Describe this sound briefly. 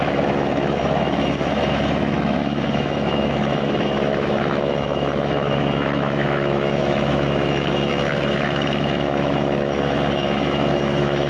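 PZL W-3A Sokol helicopter hovering overhead, its twin turboshaft engines and rotor running in a loud, steady drone with a thin high turbine whine above it.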